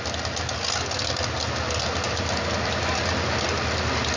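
Pro Modified four-wheel-drive pulling truck's engine idling roughly, a steady low drone broken by irregular sharp pops.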